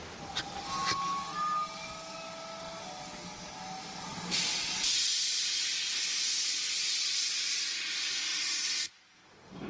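Steam locomotives on the move: a few short faint whistle notes and two clicks, then from about halfway a loud steady hiss of steam blowing from the cylinder drain cocks of two GWR prairie tank engines double-heading a train. The hiss cuts off abruptly near the end.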